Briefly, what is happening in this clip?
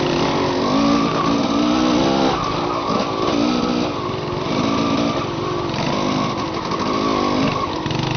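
Dirt bike engines running.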